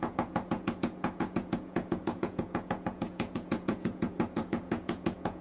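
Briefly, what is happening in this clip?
Wooden meat mallet pounding chicken breasts through plastic wrap on a wooden cutting board.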